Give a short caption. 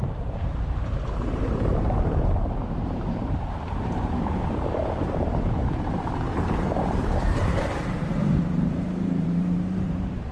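Street traffic: cars driving past on a cobblestone street, with wind buffeting the microphone.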